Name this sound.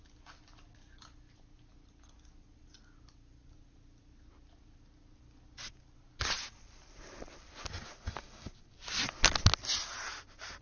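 handling noise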